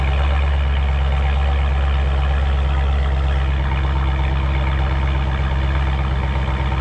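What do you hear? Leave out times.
Dodge Challenger SRT's Hemi V8 idling steadily through its exhaust, which has just had the mid-muffler deleted.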